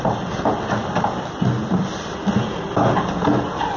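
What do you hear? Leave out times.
Irregular plastic clicks, knocks and rattles as a screwdriver and hands work the plastic back panel of an RO water purifier cabinet loose and take it off.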